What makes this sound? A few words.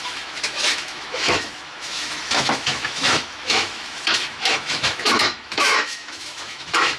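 knocking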